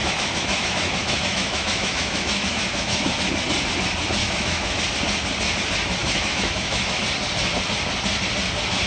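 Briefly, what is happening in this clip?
Darjeeling Himalayan Railway steam train passing close by on its 2 ft narrow-gauge track: a steady clatter of coach wheels on the rails with hissing steam.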